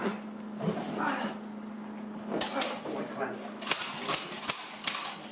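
A Belgian Malinois gripping and head-shaking a decoy's padded bite suit, with the dog's growls and scuffling. In the second half there is a run of sharp slaps and knocks from the thrashing against the suit.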